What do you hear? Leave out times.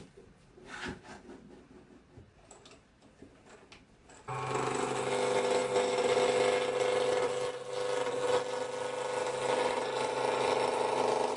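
Light knocks and clicks as a wood blank is fitted between the centres of a JET mini wood lathe.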